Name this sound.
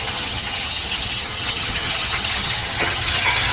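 frying food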